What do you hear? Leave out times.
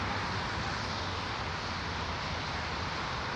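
Steady roar of motorway traffic.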